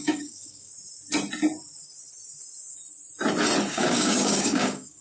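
Steel slotted spoon knocking and scraping against a steel kadhai and plate as fried chakli are lifted out of the oil and set down: two light knocks, then a longer clatter about three seconds in.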